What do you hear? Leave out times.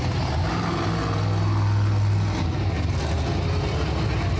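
Toy cars handled on a tiled floor, with small clicks and knocks.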